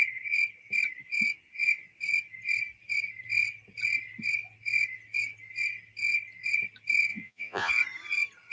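A cricket chirping steadily in a regular run of short, high chirps, about two and a half a second.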